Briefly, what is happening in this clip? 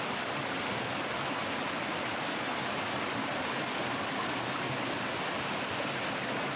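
Steady rush of running water, such as a stream flowing over rocks, even and unbroken throughout.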